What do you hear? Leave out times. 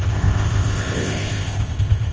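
Motorcycle engine starting and running, revved up and down a couple of times, on a bike with an intermittent starting problem.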